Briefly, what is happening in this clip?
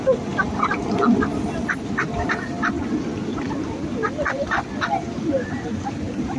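A flock of mallards giving many short quacks and calls, scattered irregularly.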